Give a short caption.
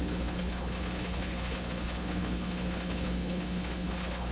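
Steady low electrical hum with several fainter steady tones above it, under an even hiss, unchanging throughout; no game sound comes through.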